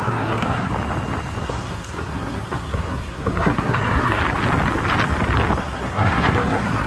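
Wind buffeting the microphone, mixed with vehicle and road noise from riding in an open vehicle. It gets louder about three seconds in.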